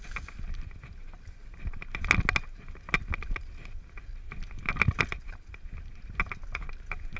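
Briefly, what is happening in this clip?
Mountain bike descending a rocky dirt singletrack: the frame and parts rattle, with frequent sharp knocks and clatters as the wheels strike rocks, over a steady low rumble of tyres and air.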